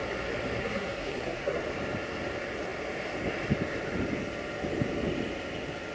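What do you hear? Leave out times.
Tank wagons of a freight train rolling away along the track: a faint, steady rumble that slowly fades.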